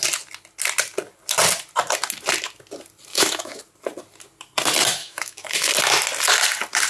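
A mailed parcel being unwrapped by hand: packaging torn open and crinkled in irregular crackling bursts, busiest in the second half.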